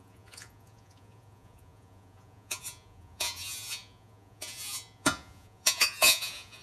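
A spoon scraping and knocking against the inside of a metal pot in a string of short clatters, as blood is scraped out of it into a pan. The clatters begin about two and a half seconds in and are loudest in a quick cluster past the halfway point, over a low steady hum.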